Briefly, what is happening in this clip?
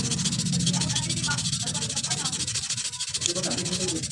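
Sandpaper rubbing rapidly back and forth on the rusty metal shaft of a spin dryer motor's rotor, scrubbing off rust to smooth the shaft.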